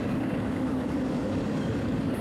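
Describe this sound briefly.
A train's cars rolling past steadily on the rails, with a high wheel squeal over the rumble and clickety-clack of the wheels.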